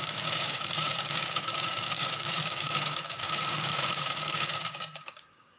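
Domestic sewing machine running at speed, stitching along the edge of a saree, with a steady whine and a fast even rattle of the needle. It stops abruptly about five seconds in.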